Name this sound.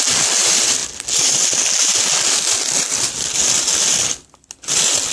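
wrapping paper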